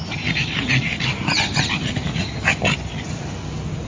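A pug panting, with a few short sharp sounds between about one and a half and three seconds in.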